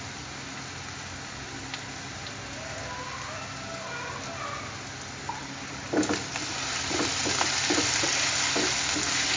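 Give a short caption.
Chopped onions sizzling in oil in a non-stick pan, a steady hiss.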